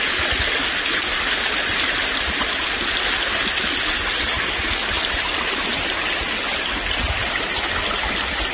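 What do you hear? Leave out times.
Small shallow forest stream flowing over stones, a steady, even rush of running water.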